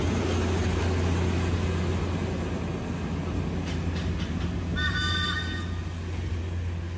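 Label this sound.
railcar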